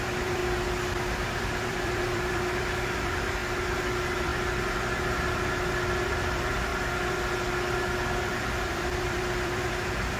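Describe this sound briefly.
Grand Rapids 570 surface grinder running with a steady motor hum: one strong constant mid-pitched tone with fainter higher tones above it, unchanging throughout.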